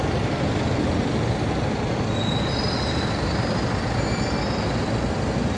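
Steady street traffic noise of city buses driving past close by, with a faint high squeal about halfway through.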